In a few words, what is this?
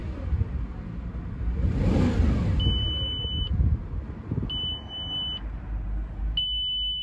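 car warning chime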